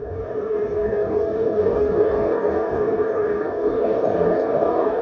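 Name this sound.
model train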